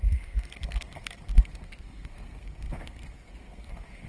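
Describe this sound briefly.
Recumbent trike being ridden through fresh snow: the tyres rolling through the snow, with irregular low thumps and scattered small clicks from the ride on the microphone.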